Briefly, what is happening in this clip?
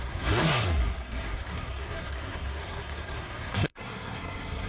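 Motorcycle engines idling in a group.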